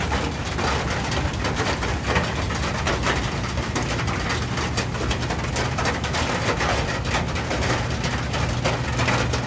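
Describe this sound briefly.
Steady rain pattering on a metal gazebo roof.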